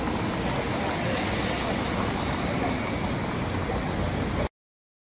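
Street noise: a car driving past over cobbles amid the murmur of passers-by, steady until the sound cuts off abruptly near the end.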